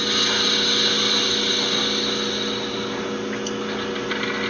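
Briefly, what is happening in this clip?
Sound-equipped Bowser model Brill trolley running on the layout, its LokSound decoder playing trolley motor and running sounds through the model's small speaker over a steady low hum.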